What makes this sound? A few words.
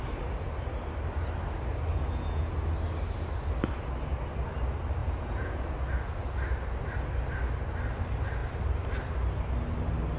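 bird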